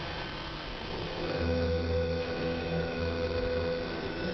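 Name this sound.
tone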